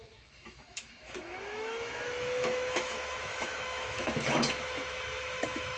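Kamapro ARC-300A inverter arc welder switched on: after a click, its cooling fan spins up with a rising hum that settles into a steady whine. A short clatter about four seconds in.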